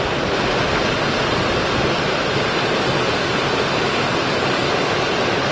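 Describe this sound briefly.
Shallow rocky creek running over stones.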